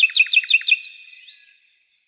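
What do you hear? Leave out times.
Songbirds singing in a forest.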